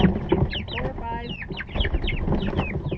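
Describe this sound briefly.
A flock of young Rhode Island Red chicks peeping rapidly and continuously, many high, short, falling peeps overlapping.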